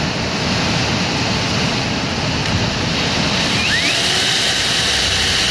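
Cordless drill running, boring a rivet hole through a gusset plate into one wall of an aluminium tube. About four seconds in the motor whine rises in pitch and holds as the drill speeds up.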